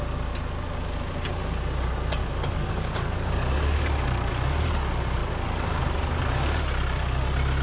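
Mahindra Thar CRDe's diesel engine running steadily, getting louder about halfway through.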